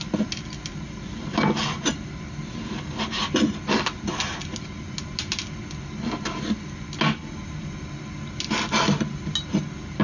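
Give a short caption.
Chef's knife slicing raw pork into thin strips on a cutting board: irregular knocks of the blade striking the board, with scraping strokes in between.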